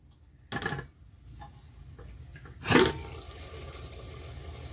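An aluminium cooking-pot lid is lifted off with a clatter about three seconds in, after a shorter knock a second earlier. It is followed by a steady bubbling hiss of onion-and-spice masala simmering in a little water in the pot.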